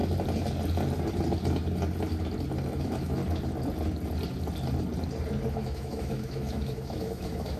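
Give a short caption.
Gasoline pouring from a plastic jug through a metal funnel with a filter screen, a steady splashing stream that slowly weakens as the jug empties.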